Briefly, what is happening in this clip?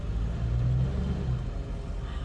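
Pickup truck's engine and road noise heard from inside the cab while driving slowly: a steady low rumble.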